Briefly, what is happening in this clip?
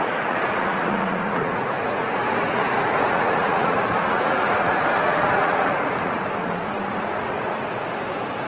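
A passing vehicle.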